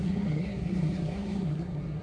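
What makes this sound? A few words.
engine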